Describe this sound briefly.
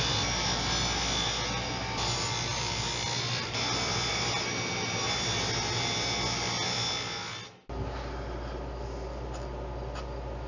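Table saw cutting 3/4-inch birch plywood.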